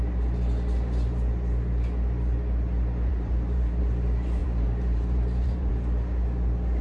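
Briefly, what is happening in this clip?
A steady low hum that holds unchanged throughout.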